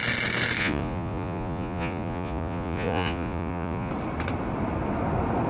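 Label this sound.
welding arc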